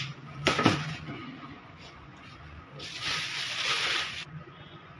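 Thin clear plastic wrapping crinkling and rustling as it is pulled off a spin dryer, with a sharp crackle about a second in and a longer rustle from about three seconds in.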